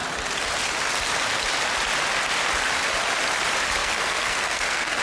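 A large theatre audience applauding steadily, a dense, even clapping that holds throughout.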